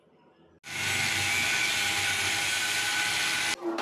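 Stick (arc) welding on steel square tubing: the electrode's arc gives a loud, steady, hiss-like noise with faint steady whine tones. It starts about a second in and cuts off abruptly near the end.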